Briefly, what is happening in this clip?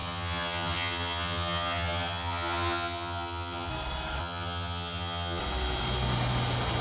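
Align T-Rex 500 electric RC helicopter flying, its Scorpion motor giving a steady high whine over the rotor noise.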